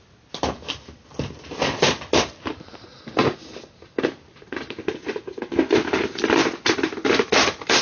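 Plastic VHS clamshell cases being handled and one opened: an irregular run of sharp clicks and clattering knocks, busiest and loudest near the end.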